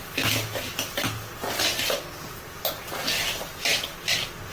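Metal spoon scraping and stirring in a steel bowl, working semolina and curd together into a thick rava idli batter: a string of short, uneven scrapes, two or three a second.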